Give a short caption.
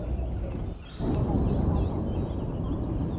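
Forest stream ambience.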